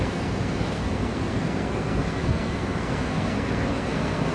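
Diesel locomotive of a freight train approaching from a distance: a low rumble under a steady rushing noise, growing slightly louder near the end.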